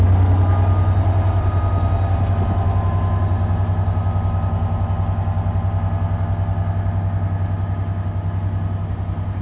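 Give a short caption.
Class 67 diesel-electric locomotive's two-stroke V12 EMD engine working hard as it pulls the train past, with a rising whine.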